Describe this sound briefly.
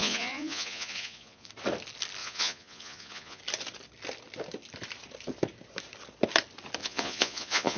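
Foil trading-card pack wrappers crinkling and rustling as packs and cards are handled, with many quick, irregular sharp clicks.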